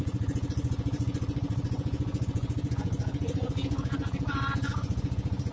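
Engine of a motorised bangka outrigger boat running steadily underway, with a fast, even putter.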